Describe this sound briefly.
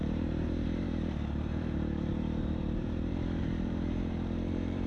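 Enduro dirt bike engine running at riding speed close to a helmet-mounted camera, its pitch rising and falling again and again as the throttle is worked, with a few short clattering knocks from the bike over bumps.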